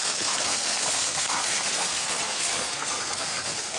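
Footsteps scuffling through thick dry fallen leaves: an irregular run of crunches and rustles.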